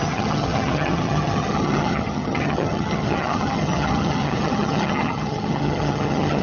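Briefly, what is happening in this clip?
Isuzu six-cylinder turbo diesel of a JCB JS200 excavator running steadily.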